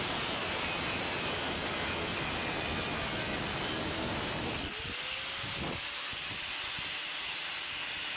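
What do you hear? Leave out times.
Power cutting tool slicing through the car's sheet-metal cowl.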